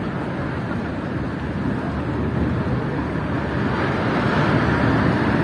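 Steady outdoor background noise with no distinct events, growing slightly louder about three and a half seconds in.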